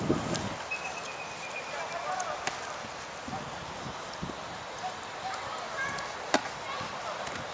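Footfalls of a group of rugby players jogging together on artificial turf in studded boots, with a low thump just after the start and faint voices.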